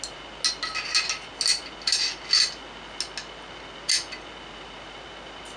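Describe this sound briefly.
Stainless steel parts of a Beretta 92FS Inox pistol being handled and fitted together during reassembly.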